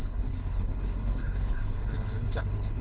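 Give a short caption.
Steady low rumble of a Renault car's engine and road noise, heard from inside the cabin while it drives, with a few light clicks.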